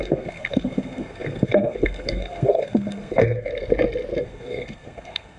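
Water sloshing and gurgling with irregular knocks.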